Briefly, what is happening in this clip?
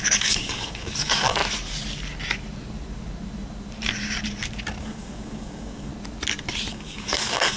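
Pages of a glossy CD booklet turned by hand.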